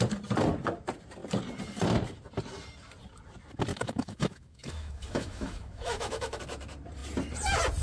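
Stock plastic air intake duct and airbox lid being worked loose and lifted out by hand: scattered knocks and rubbing, with two louder clacks about a half and two seconds in. A steady low rumble comes in about halfway through.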